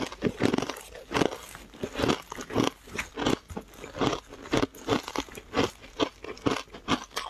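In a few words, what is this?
ice crunching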